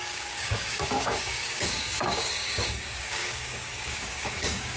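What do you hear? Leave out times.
Handheld electric router winding down after being switched off.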